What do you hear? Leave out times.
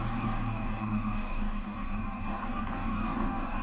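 Suzuki Bandit 1200's inline-four engine running at low speed in traffic.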